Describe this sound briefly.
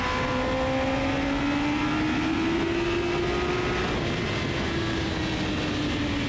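A vehicle engine running at varying speed.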